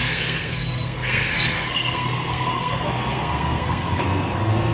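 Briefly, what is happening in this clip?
Sydney Trains Waratah Series 2 (B set) electric train standing with a steady low hum.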